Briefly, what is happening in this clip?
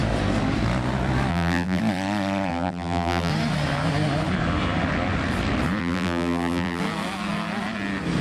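Motocross dirt bike engines running hard on the track, revving up and falling back as the riders work the throttle and shift, with more than one bike heard at once.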